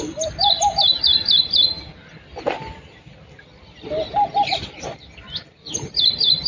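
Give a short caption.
Wild birds chirping and calling.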